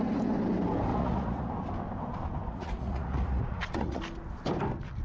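Road vehicle noise, loudest about a second in and then fading. From about four seconds in come a few sharp clanks of rusty scrap metal landing on a trailer load of scrap, one with a brief metallic ring.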